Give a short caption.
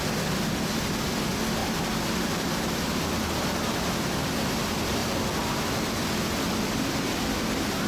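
Steady rushing noise of nearby street traffic, with a faint low engine hum underneath.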